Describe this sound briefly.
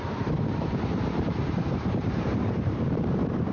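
Wind buffeting the microphone and road noise from a moving car.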